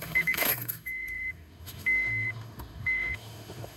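Car keys jangling and the ignition switch clicking as the key of a 2004 Honda Accord is turned to accessory. The dashboard warning chime beeps with it: a quick run of short beeps near the start, then three longer beeps about a second apart.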